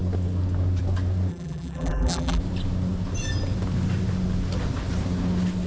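Steady low hum of chairlift machinery at the top unloading station, with skis scraping over packed snow as riders slide off the chair. A few short clicks come in the first half, and a brief high squeak about three seconds in.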